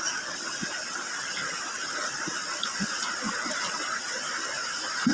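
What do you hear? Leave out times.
Steady rushing of a shallow river.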